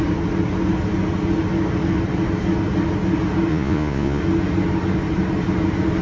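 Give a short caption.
Steady low drone of a lake freighter's machinery, with two constant low hums over a rushing background noise.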